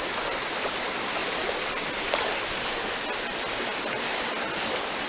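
Small waterfall cascading over rocks into a creek pool: a steady rush of splashing water.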